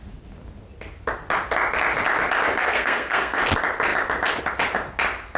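Audience applauding. It starts about half a second in, keeps up densely for several seconds, then thins to a few scattered claps near the end.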